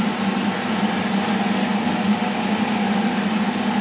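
Steady low hum of a running kitchen appliance fan, with an even whooshing noise above it.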